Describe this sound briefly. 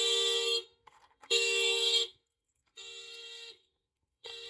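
2015 Honda Accord's horn sounding in its security-alarm pattern, set off by reconnecting the battery.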